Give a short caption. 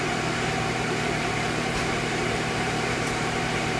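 Electric fireplace running: a steady, faint motor-and-fan hum over an even hiss, with no crackle of burning wood.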